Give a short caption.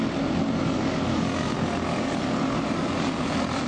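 Small engines of several caged champ karts running at racing speed.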